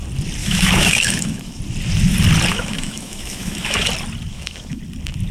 Rubikiai lake, Lithuania, shore sand
windy day. stereo hydrophone and geophone in the sand of lakeshore
Utenos apskritis, Lietuva, 14 August 2021, ~15:00